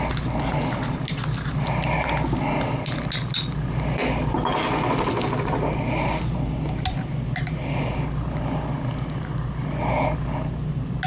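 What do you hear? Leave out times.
Glass and metal clinking and scraping: a small glass beaker tapped against the mouth of a glass jar and a metal rod scraping and knocking inside the beaker as white powder is tapped out. Irregular sharp clinks with short scrapes between them.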